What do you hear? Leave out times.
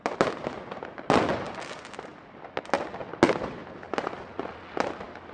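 Consumer fireworks going off at New Year's midnight: many sharp bangs from firecrackers and rockets at irregular intervals.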